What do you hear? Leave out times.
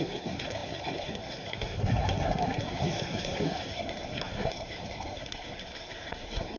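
Scuba diver breathing underwater through a regulator.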